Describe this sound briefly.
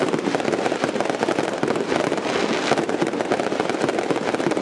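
Fireworks display: a dense, continuous barrage of aerial shell bursts and crackling.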